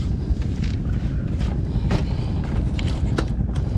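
Steady low rumble of wind buffeting the microphone, with a few faint scattered clicks.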